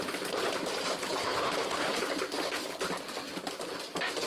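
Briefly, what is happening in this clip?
A flock of domestic pigeons crowding to feed from a hand, cooing, with frequent sharp clicks of beaks pecking seed and wings flapping.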